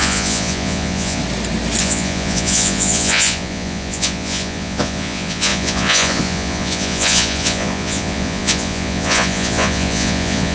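Small metal costume-jewelry pieces (chains, charms and earrings) jingling and clicking against each other as a tangled lot is pulled apart by hand. A handful of sharper clicks stand out, the loudest about five and a half seconds in.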